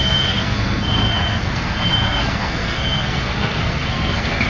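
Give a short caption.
Heavy diesel machinery working, with a steady engine drone.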